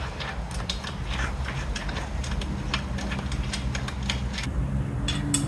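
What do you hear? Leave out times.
Small clicks and taps of fingers handling a new motorcycle indicator and threading its mounting nut on by hand, over a low steady background hum.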